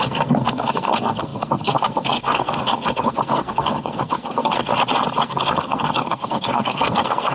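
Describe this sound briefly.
Steam wand of a Sboly steam espresso machine frothing milk in a mug: steady steam hiss with a dense, rapid crackling sputter as the steam breaks into the milk.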